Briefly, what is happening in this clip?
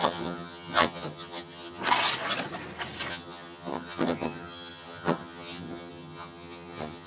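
Cardboard box being opened and handled: rustling of the flaps and a metal breaker-panel enclosure sliding out against the cardboard.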